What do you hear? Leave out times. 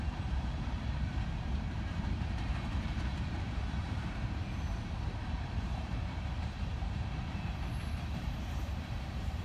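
Freight train of covered grain hopper cars rolling past at a steady pace: a continuous low rumble of wheels on the rails.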